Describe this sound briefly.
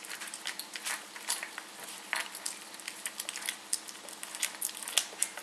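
Siamese cat chewing and crunching a meadow vole.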